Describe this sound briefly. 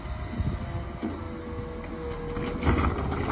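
McNeilus ZR automated side-loader garbage truck running at the curb while its arm empties a cart.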